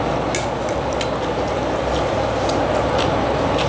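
A person eating from a bowl with chopsticks and a spoon: scattered light clicks of the utensils against the bowl, over a steady background hum.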